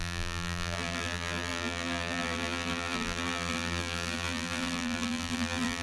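Jet ski engine running under way: its note dips briefly at the start, rises about a second in as the throttle opens, then holds steady. Water spray hisses along the hull underneath.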